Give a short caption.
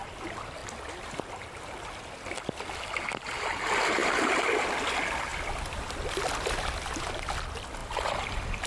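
Gentle sea waves lapping and splashing against rocks at the water's edge, a steady wash of water with small trickles and splashes among the stones.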